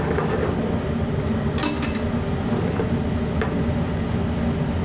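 Broccoli being stirred and tossed in a stainless steel sauté pan with melted butter and a little water, with a few sharp clinks of pan or utensil, the clearest about two seconds in and again a couple of seconds later, over a steady kitchen rumble.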